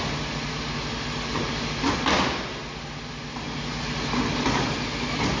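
Garbage truck's diesel engine running steadily while its rear bin lifter lowers an emptied wheelie bin, with one loud metallic clank about two seconds in and lighter knocks after it.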